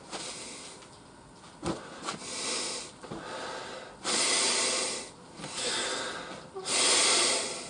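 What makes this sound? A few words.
breathing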